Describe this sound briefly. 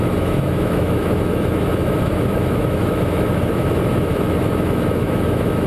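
Guimbal Cabri G2 helicopter's four-cylinder Lycoming piston engine and rotors running steadily at a constant setting, with a thin steady whine above the drone.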